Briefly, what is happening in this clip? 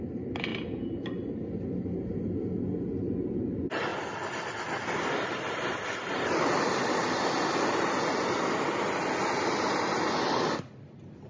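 Hand hammer striking a red-hot steel bar on an anvil while forging a decorative leaf.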